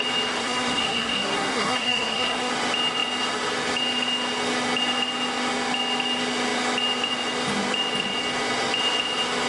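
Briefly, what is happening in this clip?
Steady mechanical hum of the drop-bottom heat-treatment furnace's load hoist lowering its steel work rack. A high beep repeats at a steady pace throughout, with a few light knocks.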